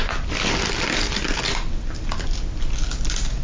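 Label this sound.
chip bag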